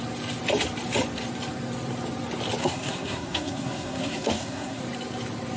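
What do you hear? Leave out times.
Dry BBQ rub shaken from a spice shaker onto a block of cream cheese resting on foil over a wire rack.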